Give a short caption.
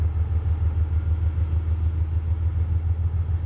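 Norfolk Southern diesel-electric freight locomotive running with a loud, steady low throb.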